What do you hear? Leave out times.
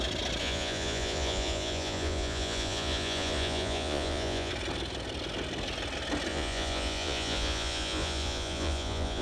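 British Rail Class 27 diesel locomotive 27 036, its Sulzer six-cylinder engine running steadily.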